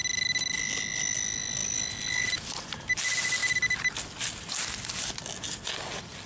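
Metal detector pinpointer sounding a steady high beep for about two and a half seconds, then a fast pulsing beep for about a second as it is worked over a target in the hole. Between and after the beeps come scrapes and crunches of soil being dug and pushed around by hand.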